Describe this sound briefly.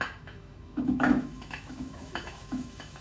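Chopped onion scraped off a plate with a spoon into a hot pan to sauté: a couple of light clicks.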